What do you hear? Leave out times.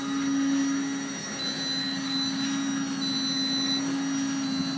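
Control-line aerobatic model plane's motor buzzing at a steady high pitch as the plane circles the pilot on its lines.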